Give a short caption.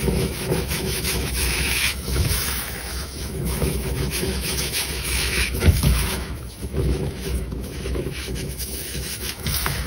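Hands squeezing and crumbling dry baking soda powder: faint, soft, irregular crunching and rubbing, with a few small clicks.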